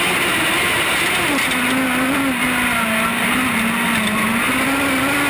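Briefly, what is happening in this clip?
Onboard sound of a single-seater autograss racing car's engine.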